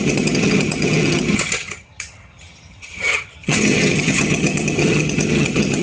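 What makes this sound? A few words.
brush cutter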